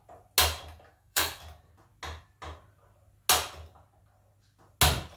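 Hand-held spark gas lighter clicking at a gas stove burner to light it: about six sharp clicks at irregular spacing, four of them loud.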